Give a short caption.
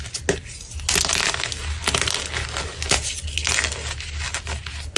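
Blocks of dyed gym chalk crushed and crumbled by hand: a continuous soft crunching and crackling, broken by many sharp snaps as chunks break apart.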